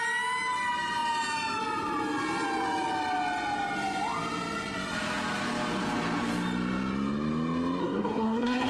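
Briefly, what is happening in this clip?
Fire truck warning devices in succession: a Q-type mechanical siren winding up and down in long pitch glides, and two-tone air horns switching rapidly back and forth between two pitches, with abrupt changes from one truck to the next.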